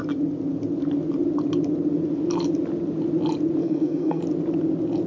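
Close-miked mouth chewing with scattered short crunchy crackles, the two clearest about two and three seconds in, over a steady low hum.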